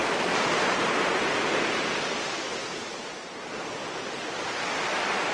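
Sea surf breaking and washing over a pebbly shore, a steady rushing that swells twice, dipping in between.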